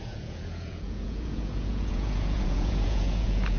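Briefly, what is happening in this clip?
A passing motor vehicle.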